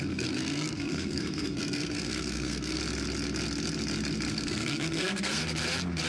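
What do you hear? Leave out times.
Turbocharged 20B three-rotor rotary engine of a drag-racing car running loudly.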